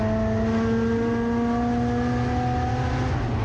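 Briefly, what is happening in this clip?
Race car engine, the 1979 Mazda RX-7's rotary, accelerating hard through the gears.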